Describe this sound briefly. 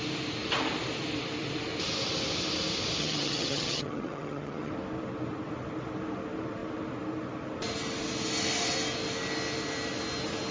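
Table saw running steadily with a constant hum, its blade cutting white oak strips in several passes, so the hissing cutting noise comes and goes while the motor tone holds.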